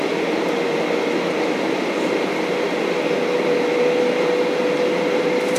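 Steady cabin noise inside a Boeing 737-800 on the ground before takeoff: an even hiss from the engines and air conditioning, with a steady mid-pitched whine running through it.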